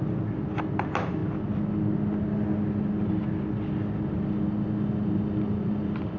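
A steady low hum with background noise. About half a second in, three small clicks, the last a sharp tick, as a small BGA chip module is flipped over and set down on a hard tabletop.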